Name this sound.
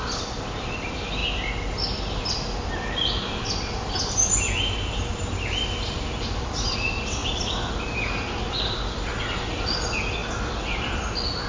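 birds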